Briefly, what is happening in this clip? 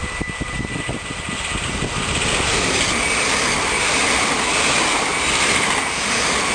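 Dutch NS double-deck electric passenger train passing close by at speed.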